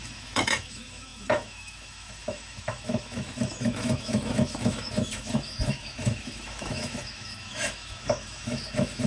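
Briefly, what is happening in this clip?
A knife sawing back and forth through the crusty loaf of coconut bake on a plate, in a steady rhythm of strokes, with a few sharp clicks as the blade knocks against the plate.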